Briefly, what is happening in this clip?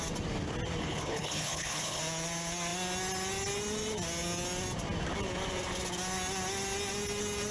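Rotax DD2 kart's 125cc two-stroke single-cylinder engine at racing speed, heard close up from onboard. Its pitch climbs steadily under acceleration and falls off sharply several times as the kart takes the corners of the lap.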